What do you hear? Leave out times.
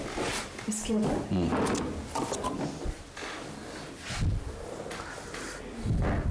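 A few short, sharp clicks and knocks during a chiropractic adjustment of a patient on a treatment table, among low voices.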